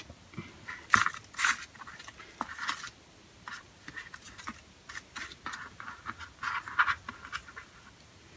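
Small scrapbook embellishments rattling and clicking in a clear plastic storage box as it is handled and rummaged through: an irregular run of light clicks, taps and rustles.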